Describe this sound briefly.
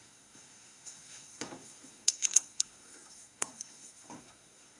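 Sharp metallic clicks of a steel hex key in the adjusting screw of a boring head on a milling machine spindle, as the cutter is set: a soft rattle.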